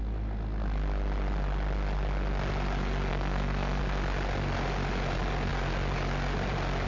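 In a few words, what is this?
pulse-jet engine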